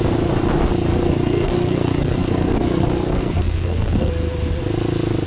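Kawasaki Ninja 250 motorcycle engine running steadily while riding, its note changing briefly about three and a half seconds in before settling back.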